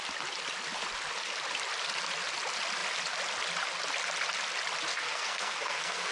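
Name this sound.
stream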